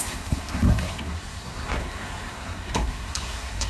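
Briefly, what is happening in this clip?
Irregular thumps, knocks and scuffs of people clambering in through a window and moving about, over the low rumble of a handheld camera being jostled.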